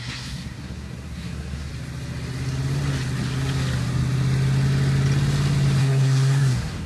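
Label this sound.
SUV engine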